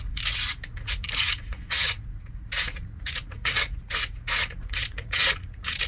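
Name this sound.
ratchet wrench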